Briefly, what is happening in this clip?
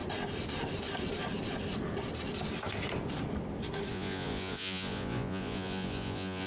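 Grayscale felt-tip marker scrubbing back and forth across drawing paper, a steady run of short scratchy strokes filling in a shaded area, with a few sharp ticks.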